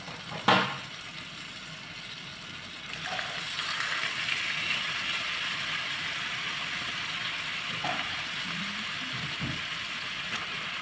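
Marinated chicken pieces sizzling in a hot buttered grill pan. The sizzle swells about two and a half seconds in, as a second piece is laid in, and holds steady. There is one sharp clack just under half a second in.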